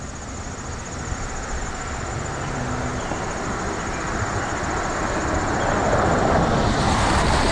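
Insects trilling, a faint, steady, finely pulsing high note, while a low rushing noise slowly grows louder and takes over near the end.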